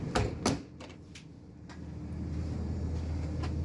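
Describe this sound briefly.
Interior noise of a moving Class 170 Turbostar diesel multiple unit.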